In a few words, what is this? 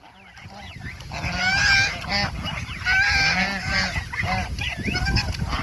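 goose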